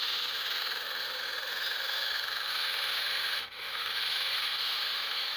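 Small electric motor fitted in a homemade toy tractor running under load, hauling a heavily loaded trolley. It starts suddenly, runs steadily with a faint wavering tone, and dips briefly a little before three and a half seconds in.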